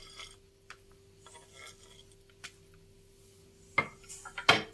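A knife scraping sliced chicken liver and gizzard off a wooden cutting board into a plate, with soft scrapes and rustles, then two sharp knocks near the end.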